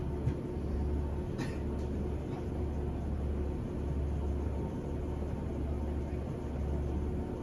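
Class 150 diesel multiple unit standing at a station platform, its underfloor Cummins diesel engine idling with a steady low rumble and a faint hum, heard from inside the passenger saloon. A couple of small knocks come in the first two seconds.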